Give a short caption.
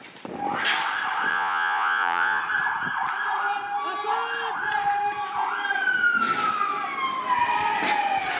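Police vehicle sirens wailing, the pitch slowly sweeping up and down.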